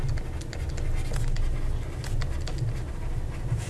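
A stylus writing by hand on a pen tablet, with light scratches and faint irregular taps as the strokes of the words go down.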